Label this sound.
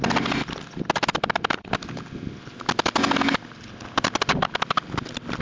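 nailing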